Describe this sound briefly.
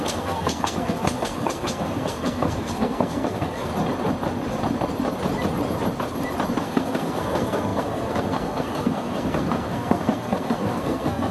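Narrow-gauge railway carriages running along the track: a steady rumble with the clickety-clack of wheels over rail joints.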